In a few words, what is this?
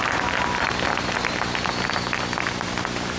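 crowd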